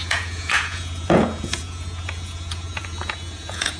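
Handling clicks and knocks of a vape box mod and its green batteries as they are taken out of the battery bay: a run of sharp clicks and taps, the loudest just over a second in.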